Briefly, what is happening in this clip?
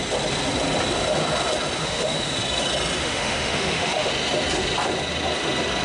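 Walnut-oil mill's heated roasting pan running: a motor-driven stirring pole and scraper turn the ground walnut meal, making a steady mechanical running noise with a faint steady high whine. This is the roasting stage of the walnut paste before pressing.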